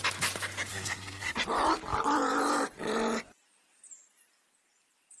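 Dog panting in quick rapid breaths, then a couple of short, low growl-like dog vocalisations about two seconds in, cut off abruptly halfway through.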